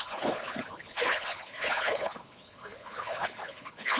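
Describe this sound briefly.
Hands splashing and sloshing in a shallow, rocky stream, in several irregular bursts, as stones on the streambed are grabbed and shifted underwater.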